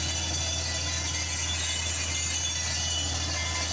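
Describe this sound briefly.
Truck-mounted water-well drilling rig's engine running at a steady drone, with water gushing out of the freshly drilled borehole.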